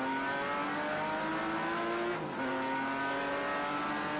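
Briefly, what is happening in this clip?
BMW E36 M3 race car's straight-six engine heard from inside the cabin.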